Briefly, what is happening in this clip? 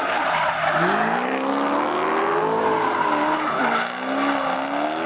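Drift cars sliding sideways with their engines revving up and down and tyres screeching on the asphalt. The sound changes abruptly several times, jumping from one car's run to another.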